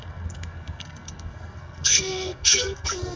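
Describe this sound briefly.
Backyard outdoor sound.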